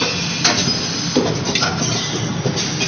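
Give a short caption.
Automatic CNC lathes running: a steady mechanical rattle with frequent irregular metallic clinks and knocks.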